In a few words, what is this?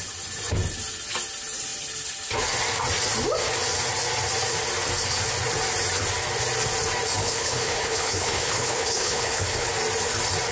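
stand mixer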